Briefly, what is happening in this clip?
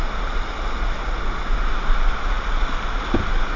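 Whitewater rapids rushing around a plastic kayak, a steady rush of water with scattered short knocks and splashes.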